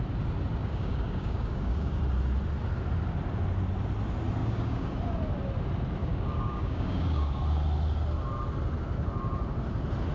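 Vehicle engines rumbling steadily in slow, jammed road traffic, with a few short high beeps between about six and nine seconds in.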